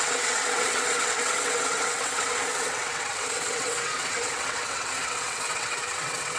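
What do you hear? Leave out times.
A machine running steadily for the whole stretch, a continuous high hiss with a faint whine underneath.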